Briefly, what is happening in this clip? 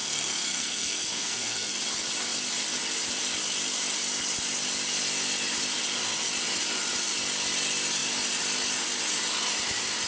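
Planishing hammer running nonstop, its upper die hammering a steel sheet against the lower die in a rapid, even buzz as the sheet is stretched into a bowl shape. It starts up right at the outset and keeps a steady pace and level.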